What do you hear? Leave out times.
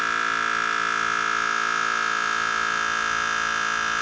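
Uninet DTF 1000 printer switched back on.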